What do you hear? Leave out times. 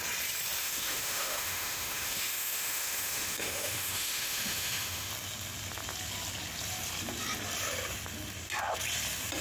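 A metal ladle stirring chicken and potato curry in a metal kadai over a wood fire, scraping through the pan under a steady sizzle of the curry. A few sharp knocks of the ladle on the pan stand out.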